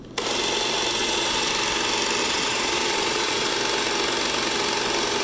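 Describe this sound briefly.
Canon DS-8 Super 8 film camera running.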